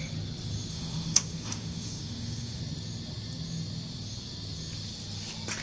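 A low, steady hum with a high, faint chirring behind it, and a single sharp click just over a second in.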